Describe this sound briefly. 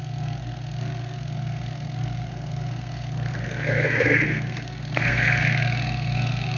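Washing-machine motor running on the bench with a steady low electrical hum.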